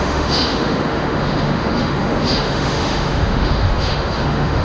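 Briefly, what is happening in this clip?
Low steady rumble of a car driving slowly on city streets. Birds chirp over it in many short, high notes.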